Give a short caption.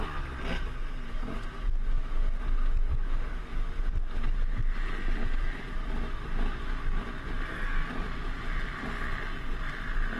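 Off-road motorcycle engine under hard riding, its revs climbing and dropping again and again as the throttle is worked and gears change, with scattered knocks and clatter from bumps along the trail.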